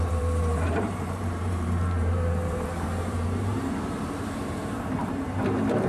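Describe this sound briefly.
Komatsu PC210 crawler excavator's diesel engine running under hydraulic load, its pitch shifting up and down as the boom and bucket move. A few sharp knocks and scrapes come as the bucket works the earth pile.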